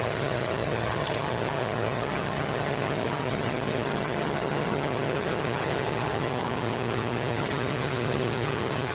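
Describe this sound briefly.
Steady mechanical hum with a few held tones throughout.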